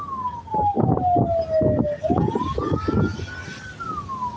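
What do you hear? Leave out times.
A vehicle siren wailing on a slow cycle: each wail rises quickly.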